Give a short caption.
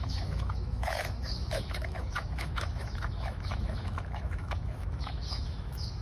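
Giant panda biting and chewing a bamboo shoot close up: a steady run of crisp crunches and snaps.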